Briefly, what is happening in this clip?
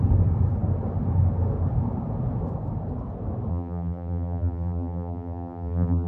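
Steady low rumble of a car driving on the highway, heard from inside the cabin.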